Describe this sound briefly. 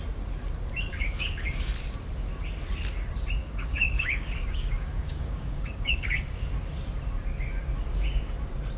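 Wild birds chirping and calling in short scattered bursts over faint open-air ambience.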